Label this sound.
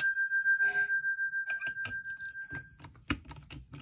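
telephone bell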